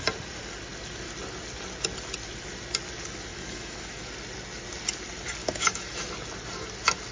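Thick gravy simmering in a skillet, stirred with a metal spatula that clinks and scrapes against the pan several times over a steady low hum.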